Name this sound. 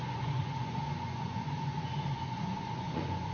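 motor hum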